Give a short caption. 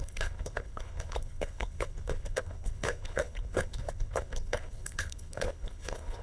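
Close-miked biting and chewing of Turkestan clay chalk coated in soft paste: soft crunches and a dense run of small crackles as the chalk breaks up in the mouth, with several louder, sharper bites spread through.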